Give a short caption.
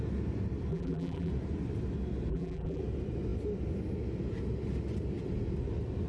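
Steady low rumble of road vehicle noise, like a car's road and engine noise, with no clear events standing out.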